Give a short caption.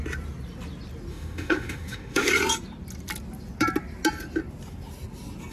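A metal spoon scraping and clinking against an aluminium cooking pot, with aluminium plates knocking together.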